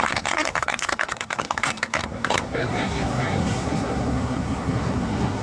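A small crowd clapping, the applause dying out about two and a half seconds in. A steady low background rumble with faint voices remains.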